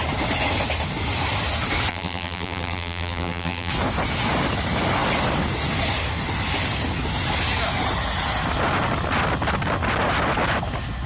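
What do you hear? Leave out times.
Passenger train coaches, including double-decker coaches, rushing past at speed close by, with a steady rumble and repeated clatter of wheels over rail joints.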